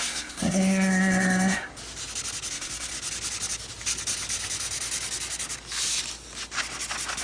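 Wax crayon shading on paper in quick back-and-forth crisscross strokes: a steady scratchy rubbing, briefly louder about five and a half seconds in.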